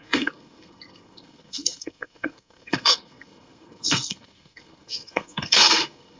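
Kitchen handling noises as glass bottles of oil and sauce are handled over a wok: a few short knocks and clicks, the loudest and longest near the end.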